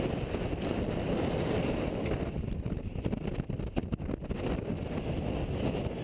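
Wind rushing over the microphone of a camera riding on a racing bicycle at speed: a steady low roar, with rougher buffeting for a moment about two and a half to four seconds in.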